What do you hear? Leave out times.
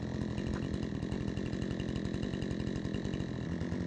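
Petrol chainsaw. For the first part it runs loud and close. After an abrupt cut it is heard from further off.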